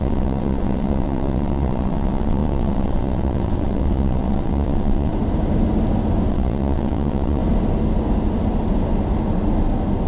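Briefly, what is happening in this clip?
Steady road noise of a car driving on an asphalt road, tyre and engine sound heard from inside the cabin.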